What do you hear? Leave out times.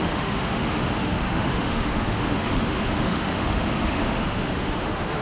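Steady rush of a mountain stream running over rocks, an even wash of water noise.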